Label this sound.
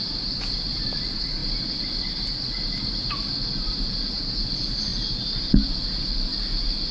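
insects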